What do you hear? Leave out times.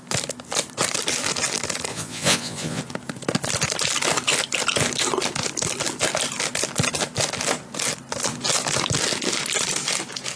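Wrapper of a Hershey's Cookies 'n' Creme candy bar crinkling as it is handled close to a microphone: a faint, dense run of small crackles and clicks.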